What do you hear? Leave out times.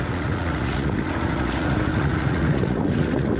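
Wind buffeting the microphone and water rushing and splashing along the hull of a small inflatable boat under way, over the steady hum of its outboard motor.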